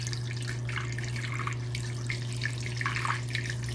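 Water pouring from a gallon jug through a funnel into a balloon, an irregular trickling and gurgling, over a steady low hum.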